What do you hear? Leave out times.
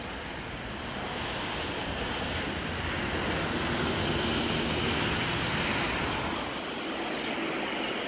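Street traffic going by: a steady wash of car and bus noise.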